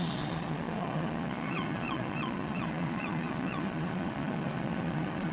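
Hitachi Class 802 bi-mode train standing at the platform on diesel power, its underfloor engines and equipment making a steady hum over a broad hiss. A high hiss dies away at the very start. About one and a half seconds in, a bird gives a quick run of short calls.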